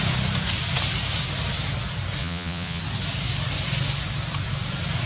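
Outdoor ambience: a steady high-pitched insect drone over a continuous low rumble, with a few faint clicks.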